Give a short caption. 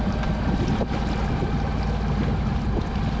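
Wind buffeting the microphone over the rush of water along a sailboat's hull and wake, with a steady low rumble underneath.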